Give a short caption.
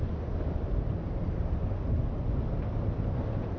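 Wind on the microphone, heavy and steady, with the wash of rough inlet waves and breaking surf.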